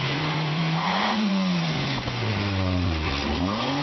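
Toyota Corolla engine revved through a soup tin slipped over the exhaust tip. The revs climb to a peak about a second in, fall back over the next two seconds, then rise again near the end.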